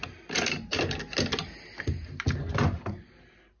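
Sharp metal clicks and clacks of an AKM-pattern rifle's bolt carrier being slid back along its rails and lifted out of the steel receiver. There are several distinct knocks over the first three seconds.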